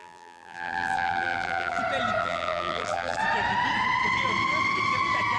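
Emergency-vehicle siren in a slow wail, starting about a second in, falling in pitch and then rising again, with a low rumble underneath.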